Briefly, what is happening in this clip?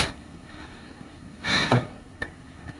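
Mostly quiet.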